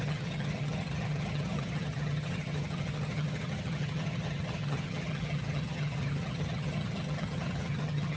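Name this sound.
V8 engine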